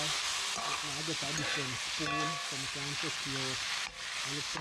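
Scallion, onion, tomato and sweet pepper sizzling in oil in a cast-iron frying pan while being stirred with a metal slotted spoon that scrapes the pan. There is one ringing clink of the spoon on the pan about two seconds in and two sharp knocks near the end, over a low voice in the background.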